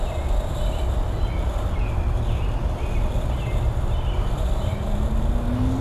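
Steady low outdoor rumble with birds chirping several times in the middle. Over the last two seconds a low hum rises steadily in pitch.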